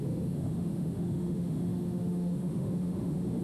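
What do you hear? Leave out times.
2006 Suzuki GSX-R1000's inline-four engine through a full carbon/titanium Yoshimura exhaust, running at a steady cruise. Its drone holds an even pitch that creeps slightly higher over the stretch.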